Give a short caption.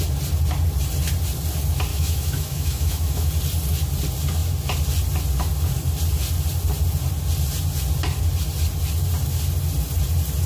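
Fried rice sizzling in a hot frying pan as it is stirred and turned with a wooden spatula and chopsticks, with scattered clicks of the utensils against the pan.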